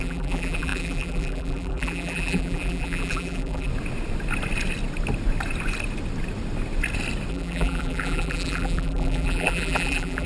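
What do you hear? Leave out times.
Two kayak paddles dipping into calm water.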